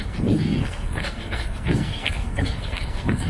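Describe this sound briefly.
A runner's heavy breathing close to the microphone while running, repeated breaths over a steady low rumble.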